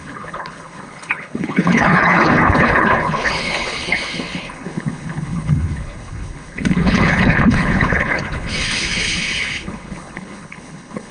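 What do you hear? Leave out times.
Scuba diver breathing through a regulator underwater.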